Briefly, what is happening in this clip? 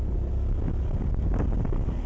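Wind blasting a handheld camera's microphone on a moving motorcycle, with the motorcycle's engine and tyres on gravel underneath.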